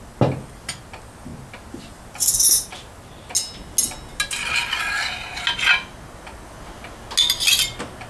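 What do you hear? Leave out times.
Dishes and cutlery clinking at a dining table: plates set down and a fork tapping and scraping on a glass dessert plate, in irregular clinks and knocks.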